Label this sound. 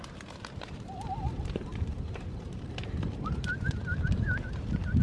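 fire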